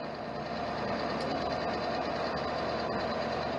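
A steady, even mechanical running noise with no clear pitch, holding one level throughout, with a few faint clicks.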